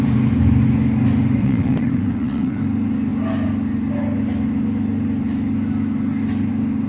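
A steady low hum that eases slightly about two seconds in, with faint soft ticks every second or so.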